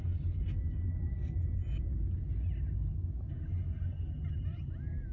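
Car driving slowly, heard from inside the cabin: a steady low rumble of engine and road.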